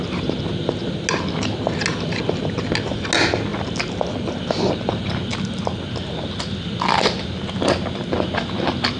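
Close-miked eating: a person chewing spicy instant noodles and taking crisp, crunching bites of raw cucumber, heard as many short sharp clicks and crunches.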